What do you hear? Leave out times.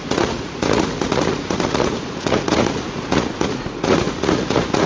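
Aerial fireworks going off in quick, continuous succession.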